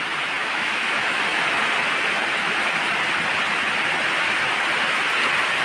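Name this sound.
rain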